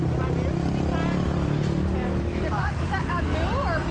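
A motor vehicle engine running steadily at a low pitch, fading out about two-thirds of the way through as voices come in over it.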